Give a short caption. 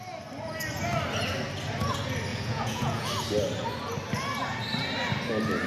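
Basketball game in a gym: a basketball bouncing on the hardwood court, sneakers squeaking, and players, coaches and spectators calling out, all echoing in the large hall.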